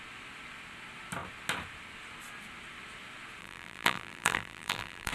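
Hammer driving finishing nails into a wooden slat: two strikes about a second in, then a run of quicker strikes, about two to three a second, from about three and a half seconds in.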